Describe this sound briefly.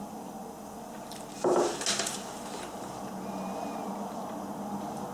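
A whisky tasting glass set down on a wooden table.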